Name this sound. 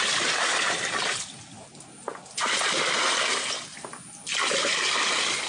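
water splash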